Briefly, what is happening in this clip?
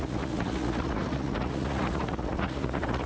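Wind buffeting the microphone on a center-console boat running across open water, over the steady hum of the boat's engine.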